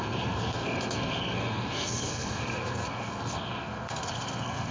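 Birds chirping over steady outdoor background noise, then a sharp click of a putter striking a golf ball about four seconds in, followed by a second click about a second later.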